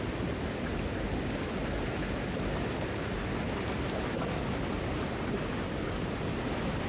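Floodwater flowing hard through a breached spillway weir: a steady, even rush of fast-moving water.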